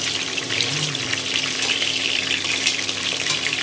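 Pork cubes frying in hot oil in a deep pot: a steady sizzle thick with small crackling pops, as the pieces are turned over with tongs. A steady low hum runs underneath.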